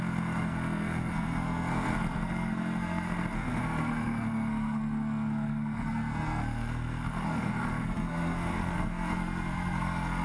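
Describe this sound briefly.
Ducati 1098S sportbike's L-twin engine heard on board at speed, its note rising and falling through the bends.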